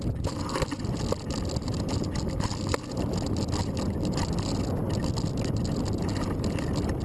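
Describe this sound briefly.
Specialized Rockhopper Pro mountain bike ridden fast down a dirt singletrack, heard through a handlebar-mounted camera: a continuous rumble of tyres over the dirt with the bike and camera mount rattling, and frequent knocks over bumps.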